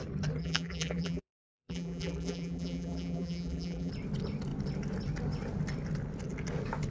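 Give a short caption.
A pig and a baby monkey eating fried noodles from a tray.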